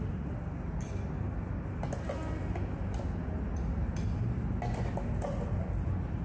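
Irregular light clicks and taps of metal at a coffee grinder's outlet as ground coffee is cleared out by hand, over a steady low hum.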